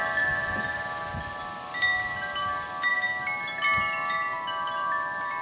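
Chimes ringing: several sustained metallic tones sounding together, with a fresh strike about every second.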